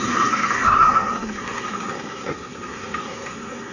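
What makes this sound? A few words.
metal lathe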